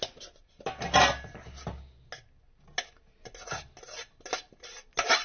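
Steel spoon scraping and clinking against a stainless steel bowl while stirring and scooping cooked rice, in short irregular strokes, with a longer scrape about a second in and a few sharper metal knocks near the end as the bowl is tipped over a pan.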